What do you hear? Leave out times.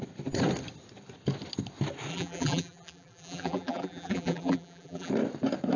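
Hand tools being handled and worked against metal parts: irregular knocks, clicks and short scrapes.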